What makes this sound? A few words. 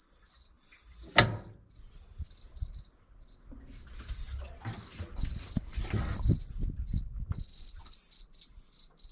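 fish finder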